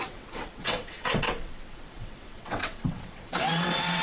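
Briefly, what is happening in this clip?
Cordless drill/driver driving a screw through aluminium T trim into the door edge.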